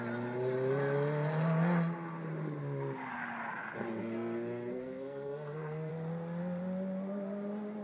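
Sports car engine revving hard through a cone course: the pitch climbs, drops sharply twice (about two and three and a half seconds in), then climbs steadily again before falling near the end. Tyre squeal over the first hard acceleration.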